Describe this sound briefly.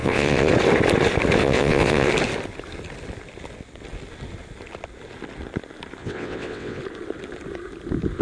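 Waterfall spray and falling water pelting a body-worn camera, a dense spattering rush.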